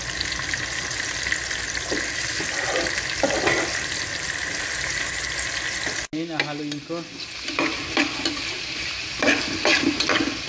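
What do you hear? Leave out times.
Garlic, onion and ginger sizzling in hot oil in an aluminium pot.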